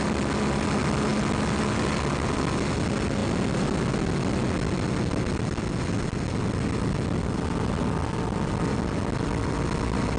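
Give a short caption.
Suzuki SV650's V-twin engine pulling at highway speed, mixed with heavy wind rush.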